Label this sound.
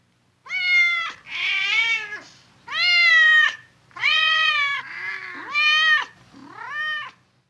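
cat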